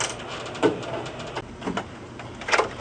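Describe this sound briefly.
Plastic back case of a flat-screen LCD TV being pried apart and handled.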